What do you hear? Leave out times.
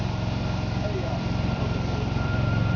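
LP-gas-powered hydraulic mold change cart running steadily as its hydraulic lift raises a loaded platform.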